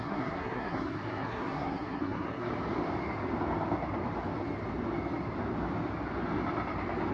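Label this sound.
freight train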